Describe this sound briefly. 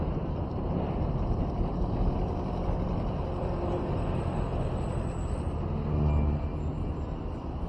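Steady, loud road noise from a moving vehicle: engine and tyre rumble with wind on the microphone.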